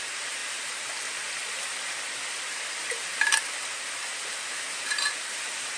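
Steady rush of flowing river water, with two short metallic clinks, about three and a half seconds in and again a second and a half later, as a stainless steel water bottle is capped and laid down.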